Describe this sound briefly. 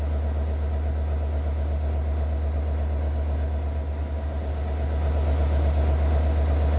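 GM diesel locomotive 64-1000-0 with its engine running hard, a loud, steady, deep rumble with a fluttering note above it.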